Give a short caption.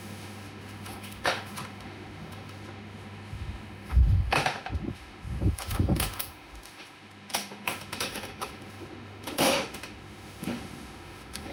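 Objects being handled: scattered sharp clicks and knocks and a few dull thumps.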